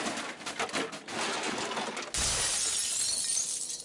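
A clatter of knocks, then a loud crash of breaking glass about two seconds in, lasting over a second.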